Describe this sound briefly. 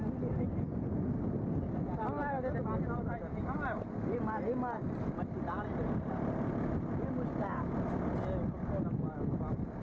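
A fishing boat's engine running with a loud, steady low rumble. Men's voices call out over it several times.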